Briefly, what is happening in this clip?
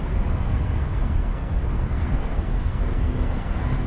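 Yamaha Fazer motorcycle riding steadily at road speed, engine running under heavy wind rumble on the microphone.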